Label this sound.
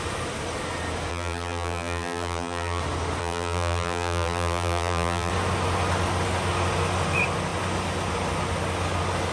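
bulldozer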